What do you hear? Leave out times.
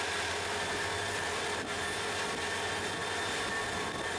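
Bangladesh Railway diesel locomotive no. 2709 running steadily as it pulls slowly out of the station, its engine hum under a high, steady whine.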